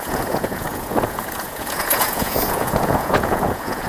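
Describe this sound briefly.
Mountain bike ridden over a dirt trail: tyres running over dirt and fallen leaves, with the bike rattling in frequent sharp clicks over bumps.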